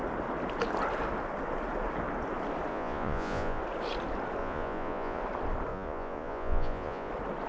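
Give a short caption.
River current flowing steadily past the bank, a continuous rush of water.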